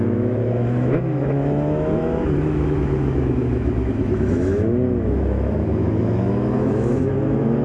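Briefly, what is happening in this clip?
Yamaha R6 inline-four sport bike engine under way.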